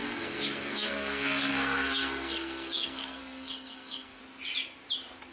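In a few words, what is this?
bird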